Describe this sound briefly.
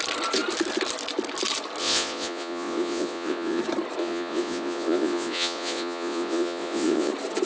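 A drawing stick scraping, scribbling and tapping on a large sheet of paper on a table, mixed with hands and a rag rubbing and smudging the marks, in uneven strokes with sharper clicks now and then.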